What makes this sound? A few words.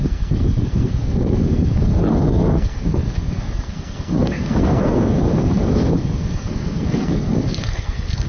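wind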